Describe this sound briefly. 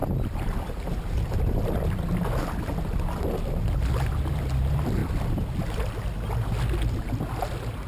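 Camera-handling noise.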